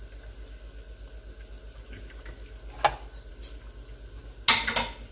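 Oil sizzling steadily as plantain turnovers fry in a small pan. Two sharp clatters of kitchenware being set down on the counter, about three seconds in and again near five seconds, with a smaller click between.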